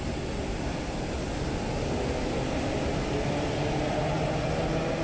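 Electric commuter train of the ER series running past along the platform: a steady rumble of wheels on rail with a low motor hum, growing a little louder after a couple of seconds.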